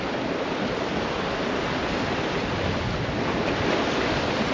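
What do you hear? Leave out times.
Wind buffeting the microphone over a steady hiss, with sea beet leaves sizzling in oil in a frying pan on a portable gas stove.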